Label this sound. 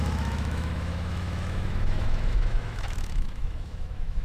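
motorcycle engine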